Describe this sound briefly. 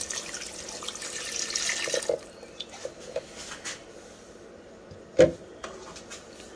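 Chicken stock poured into a hot skillet of onions and arrowroot-flour roux.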